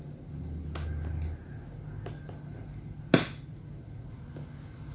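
A small screwdriver prying at the tight seal of a cardboard camera box, making scattered light clicks and ticks as the box is handled, with one sharp snap a little past halfway. A brief low rumble comes early.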